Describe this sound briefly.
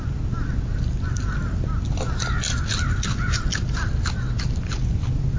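Crows cawing repeatedly, unhappy at the red fox at the food. In between come several short bursts of crisp crunching as the fox chews potato chips from a metal bowl close by; the crunching is the loudest sound.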